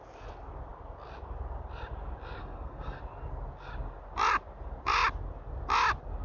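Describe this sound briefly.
Common raven calling.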